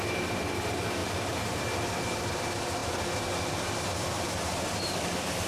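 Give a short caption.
VIA Rail LRC passenger cars rolling past on the rails: a steady rumble of wheels and running gear with a steady hum underneath.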